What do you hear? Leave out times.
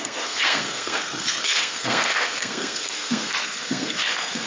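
Knife blade cutting and scraping deer hide off the skull around the base of an antler, in irregular short scrapes and clicks.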